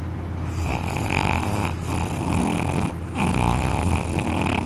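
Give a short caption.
A young man snoring loudly in deep sleep, lying on his back with his mouth open.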